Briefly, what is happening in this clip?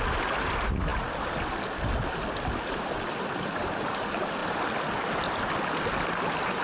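Steady rush of a shallow river riffle running over stones.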